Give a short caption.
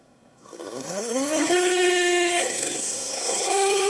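Dental implant handpiece spinning a 3 mm twist drill at 800 rpm through a surgical guide sleeve into a model jaw. After a few faint clicks.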